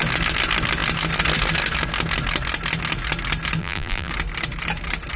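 Rapid, evenly spaced mechanical clicking, several clicks a second, over a low hum, fading out gradually.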